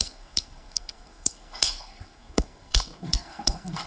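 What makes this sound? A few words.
knocks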